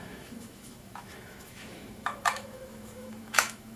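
A few faint plastic clicks and taps as a USB wireless receiver dongle is handled and pushed into a USB hub's full-size USB-A port. The sharpest click comes near the end.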